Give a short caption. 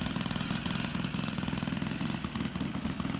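Seagull Extra 300 RC model aeroplane's engine running steadily on the ground.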